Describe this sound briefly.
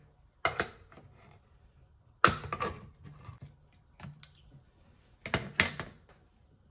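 A handful of sharp knocks and clatters of a can of black beans being handled and opened on a kitchen counter.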